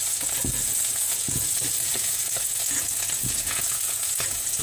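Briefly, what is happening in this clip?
An egg-and-sardine omelette with onions sizzling steadily in hot oil in a frying pan. Scattered short clicks and scrapes come from a slotted metal turner working the omelette in the pan.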